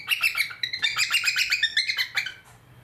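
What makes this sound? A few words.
cockatiel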